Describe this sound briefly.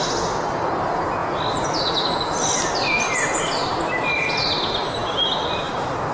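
Nature ambience.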